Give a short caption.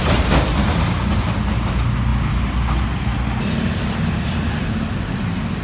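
Road traffic.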